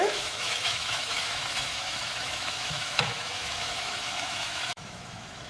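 Chicken thigh pieces and onion sizzling in oil in an enamelled cast-iron pot, stirred as the meat sears and browns, with a single sharp clack about three seconds in. Near the end the sizzle suddenly drops quieter.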